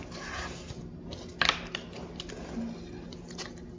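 Pokémon trading cards being handled and flipped through: faint sliding rustles and light taps and clicks, with one sharper tap about one and a half seconds in.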